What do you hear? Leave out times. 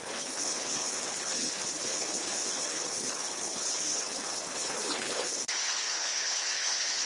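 Five-station round ultrasonic cleaning machine running: a steady, loud hiss with a high-pitched whine.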